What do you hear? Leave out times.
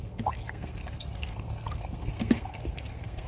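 Water trickling and dribbling in wet sand over a steady low rumble, with scattered wet slaps and clicks of stranded fish wriggling on bamboo sticks.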